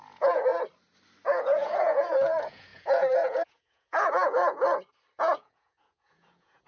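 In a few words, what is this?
dog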